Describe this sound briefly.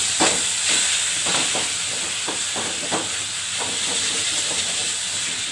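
Noodles sizzling in ghee in a metal wok over a gas flame: a steady frying hiss, with a wooden spatula scraping and knocking against the pan at irregular intervals as the noodles are tossed.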